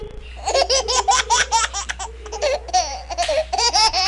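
A girl laughing in quick bursts of high-pitched giggles, starting about half a second in.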